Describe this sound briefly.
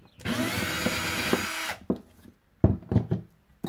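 Cordless drill with a large bit boring through cured epoxy resin. It runs in two short bursts early on.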